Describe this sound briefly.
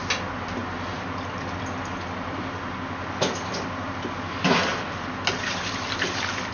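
Bean sprouts and shimeji mushrooms sizzling in a frying pan as they are stir-fried. Chopsticks click and scrape against the pan, and the sizzle swells louder a few times as the food is turned.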